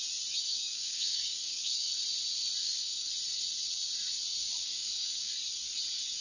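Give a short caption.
A summer insect chorus.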